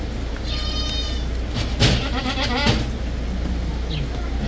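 Goats bleating, with one wavering bleat lasting about a second, the loudest call, right after a sharp knock about one and a half seconds in.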